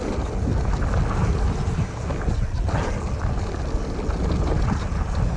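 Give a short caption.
Wind buffeting a chest-mounted GoPro's microphone as a hardtail mountain bike rolls fast down a dirt trail. Tyres crunch over the dirt, with frequent rattles and knocks from the unsuspended bike over bumps.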